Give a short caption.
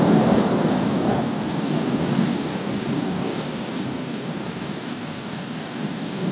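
Steady rain falling.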